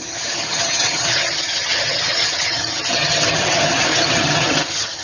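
Pressure washer spraying: a loud, steady hiss of the water jet that starts suddenly, over the hum of the running machine.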